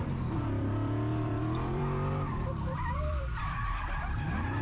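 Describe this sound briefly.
V8 engine of a drift car (a Nissan S13 with a swapped-in Lexus 3UZ V8), revving up and falling back over and over as the car is held in a slide, with tyres skidding.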